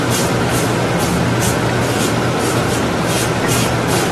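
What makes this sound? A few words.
safety razor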